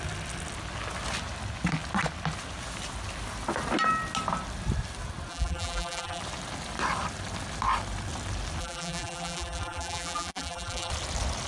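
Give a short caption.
Coconut milk simmering and bubbling in a nonstick pan.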